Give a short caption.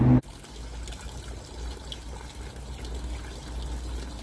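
Outdoor garden sound in three abruptly cut pieces.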